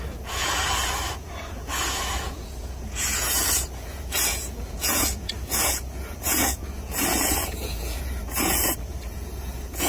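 A person slurping instant ramen noodles: a string of about ten short slurps, coming faster from about halfway through.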